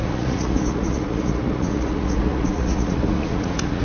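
Whiteboard marker writing on a whiteboard: a string of faint, short scratchy strokes.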